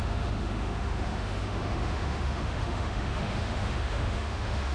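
Boat engine running steadily on a canal, a low rumble with faint hum tones, mixed with wind on the microphone.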